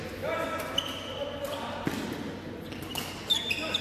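Shuttlecock struck back and forth by badminton rackets in a doubles rally in a sports hall: four sharp hits about a second apart, the hardest about halfway through, with short high squeaks of shoes on the court floor and voices in the hall.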